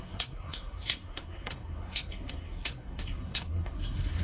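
A bird calling a rapid run of short, sharp notes, about three a second, over a faint low rumble.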